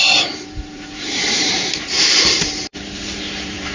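A man's breathy laugh trailing off in the first half-second, then a couple of soft breathy hisses. After an abrupt cut about two and a half seconds in, a faint steady low hum from the Colchester lathe.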